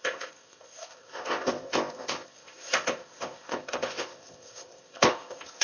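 Computer case side panel being fitted back on and slid shut: scattered scrapes and knocks of the metal panel against the case, with a sharp click a little past five seconds in.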